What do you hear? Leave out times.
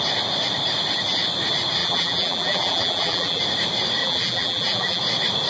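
Steady chorus of night insects chirping, a high, evenly pulsing trill.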